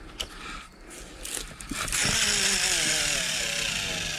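A sharp click about half a second in, then a Sougayilang Warrior WA 6000 baitcasting reel's spool whirring as line pays out on a cast with a 3-ounce bank sinker, its pitch falling slightly as the spool slows.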